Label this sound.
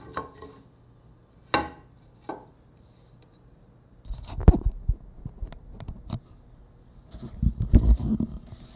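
hand plane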